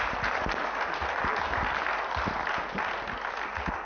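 Audience applauding, easing off slowly, with one sharper knock under a second in.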